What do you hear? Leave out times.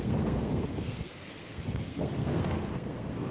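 Cyclone wind gusting hard and buffeting the microphone in uneven surges.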